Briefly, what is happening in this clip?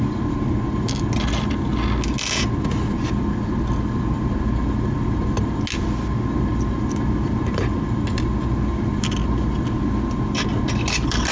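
Small metallic clicks and a short scrape from a Medeco Original lock cylinder being taken apart by hand, a pick tool working at the pin chambers. The clicks come singly.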